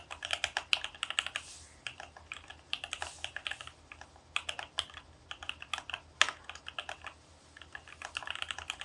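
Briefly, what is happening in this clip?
Typing on a mechanical keyboard with Minterly Seal linear switches lubed with Krytox 205g0, on an FR-4 plate: a fast, steady run of key strokes, broken by a few short pauses.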